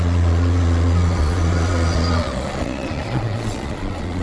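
Rear-loading garbage truck's diesel engine running with a steady low drone that drops and turns rougher about two and a half seconds in as the truck goes by, with a brief hiss about three and a half seconds in.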